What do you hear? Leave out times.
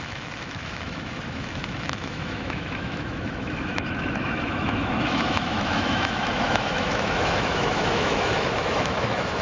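Rain falling, with sharp drop clicks close to the microphone, as a diesel-hauled passenger train approaches and crosses a long railway bridge.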